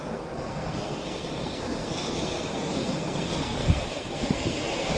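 Sea waves washing and foaming over shoreline rocks, a steady rush of surf, with wind buffeting the microphone.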